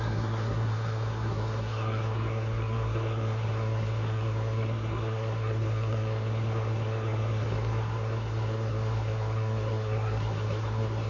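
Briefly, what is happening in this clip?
Tractor engine idling steadily, a low hum that holds the same speed throughout.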